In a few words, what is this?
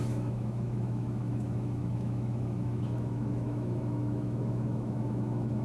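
mechanical hum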